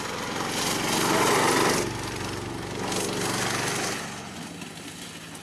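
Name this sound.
go-kart engine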